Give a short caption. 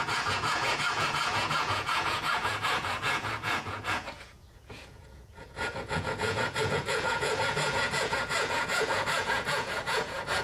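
Handsaw cutting across a wooden board in fast back-and-forth strokes. It comes in three long bouts with short pauses between them.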